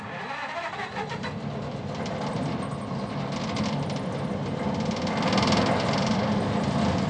Sound effects > Other mechanisms, engines, machines
A branch being fed through a wood muncher after tree felling. Recorded on phone.